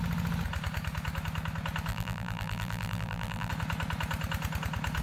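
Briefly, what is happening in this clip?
Yanmar TF120 single-cylinder diesel engine of a walk-behind two-wheel tractor running steadily under load while plowing, a fast, even chugging.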